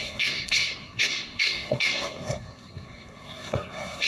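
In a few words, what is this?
chicken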